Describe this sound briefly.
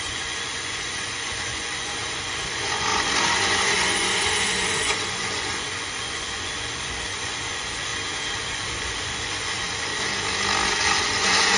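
Drill press motor running steadily while its bit cuts into a wooden spoon blank to hollow out the bowl.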